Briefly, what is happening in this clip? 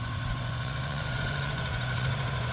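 Jeep Grand Cherokee WJ's 2.7 CRD diesel engine pulling slowly up a rocky off-road track, its note rising and falling with the throttle and getting louder as it draws near.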